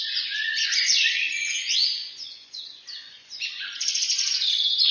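A chorus of small birds chirping and twittering densely, with a brief lull about halfway through.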